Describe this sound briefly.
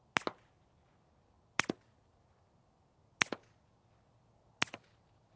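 Ruger Mark IV .22 pistol with a Bowers Bitty suppressor, the can run wet, firing CCI subsonic .22 LR rounds.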